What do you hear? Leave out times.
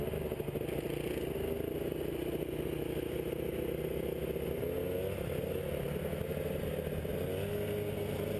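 Kawasaki KDX 220 two-stroke dirt bike engine running hard, its pitch climbing and falling again and again as the rider accelerates and shifts.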